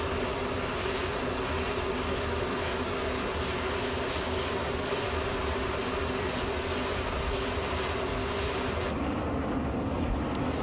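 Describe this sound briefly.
Aircraft engines running steadily on a flight line: a continuous drone with a steady whine.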